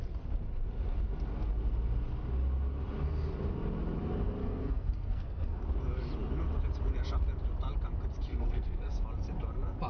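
Car engine and road rumble heard from inside the cabin of a car driving slowly along a village street: a steady low drone.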